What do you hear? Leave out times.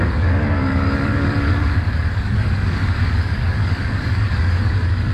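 Dirt-track racing motorcycle engine heard from on the bike, rising and falling in pitch as the rider opens and closes the throttle around the track.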